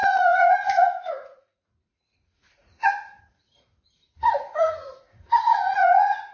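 Borzoi whining in high, wavering cries, protesting while its nails are clipped: one long cry, a short one about three seconds later, then four more in quick succession, the last sliding down in pitch.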